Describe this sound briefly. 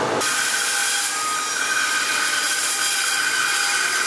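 A low steady hum.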